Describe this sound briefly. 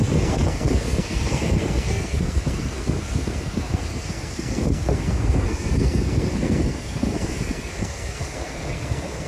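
Snowy city street ambience: traffic on a slushy road with wind.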